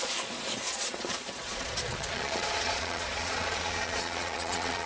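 Grumman LLV mail truck stuck in deep snow, its engine droning as the driver gives it gas and a rear wheel spins in place, churning snow. The drone comes in about two seconds in and the noise builds toward the end.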